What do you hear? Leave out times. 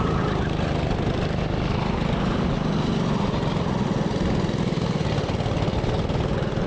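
Small go-kart engine running under load.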